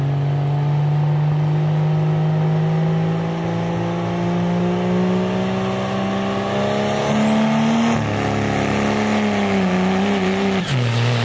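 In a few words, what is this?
truck engine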